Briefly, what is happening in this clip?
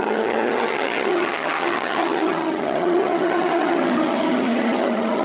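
Several winged sprint cars' engines racing on a dirt oval, revving up and down through the turns lap after lap.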